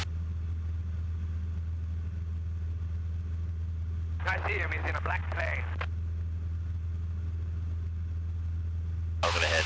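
The Robin 2160's four-cylinder Lycoming piston engine and propeller running at a steady, even drone in flight, heard from inside the cockpit. A voice cuts in briefly about halfway through and again near the end.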